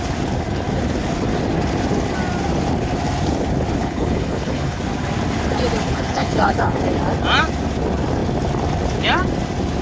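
Motorboat engine running steadily as the boat crosses choppy sea, with wind on the microphone and water rushing and splashing beside the hull. A few short rising calls from voices come near the end.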